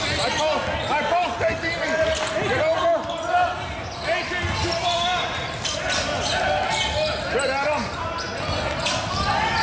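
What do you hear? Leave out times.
Basketball game in a gym hall: a basketball bouncing on the hardwood floor as it is dribbled, under voices calling out across the court.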